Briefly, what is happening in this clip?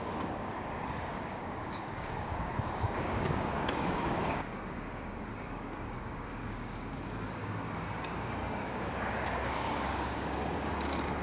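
Wind rumbling on the microphone over outdoor background noise, with no clear pitched sound.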